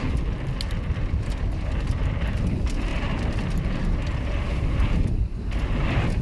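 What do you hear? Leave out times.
Downhill mountain bike running fast over a dirt trail: a steady rush of wind over the microphone and tyre rumble, with frequent small knocks and rattles from the bike on the bumps.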